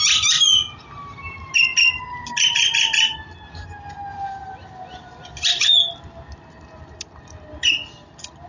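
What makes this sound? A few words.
bird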